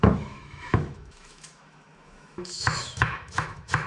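Wooden cutting board knocked down onto the kitchen counter twice, then a kitchen knife chopping an onion on the board, about three chops a second.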